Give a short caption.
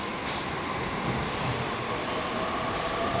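E257-series ten-car electric express train departing and accelerating past.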